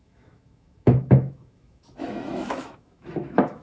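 A glass liqueur bottle and ceramic cups being set down on a wooden table: two sharp knocks a little after half a second in, some handling noise, then two more knocks near the end.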